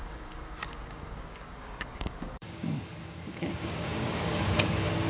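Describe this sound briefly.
A few faint clicks of metal parts being handled over a steady background hum.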